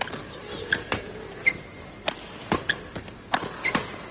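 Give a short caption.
Badminton racquets striking a shuttlecock back and forth in a fast doubles rally.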